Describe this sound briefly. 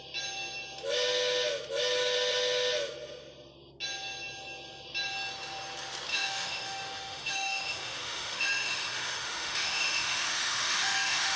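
Lionel Scout remote-control steam train set's sound system ringing its locomotive bell.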